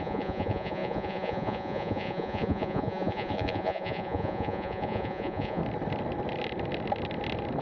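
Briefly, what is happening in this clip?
Wind rushing over the microphone of a Garmin VIRB action camera on a road bicycle at about 20 to 28 mph, mixed with the hum of tyres on tarmac. It runs steadily, with a few sharp ticks here and there.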